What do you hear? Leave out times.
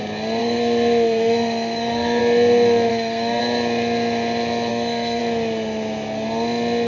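2008 Ski-Doo Summit XP snowmobile's two-stroke engine running hard through deep powder, its pitch rising and falling with the throttle.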